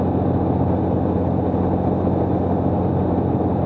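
Cirrus SR22's six-cylinder piston engine and propeller droning steadily in flight, heard from inside the cockpit.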